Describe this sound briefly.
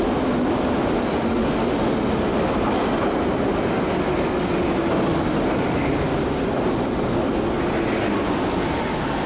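81-717/714 metro train pulling into an underground station.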